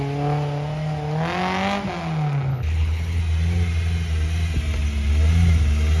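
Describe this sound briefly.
Off-road 4x4's engine revving up and down under load.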